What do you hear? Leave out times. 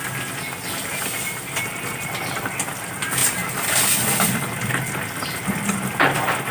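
Pork adobo sauce simmering in a frying pan, bubbling with scattered small pops, with a few low cooing sounds in the background.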